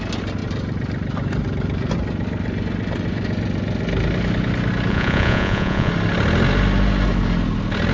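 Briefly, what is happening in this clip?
John Deere 790 compact tractor's three-cylinder diesel engine running.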